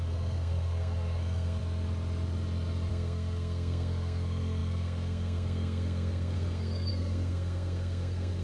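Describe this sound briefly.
Small motorcycle engine of a tricycle (motorcycle with sidecar) running steadily, heard from on board.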